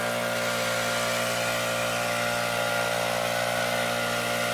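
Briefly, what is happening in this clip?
Gas backpack leaf blower running steadily: an even engine drone with a rushing air hiss.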